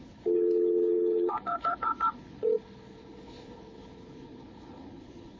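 A telephone dial tone for about a second, then five quick touch-tone (DTMF) keypad beeps and one more short beep. These are the loudest sounds, heard over a low steady background hum.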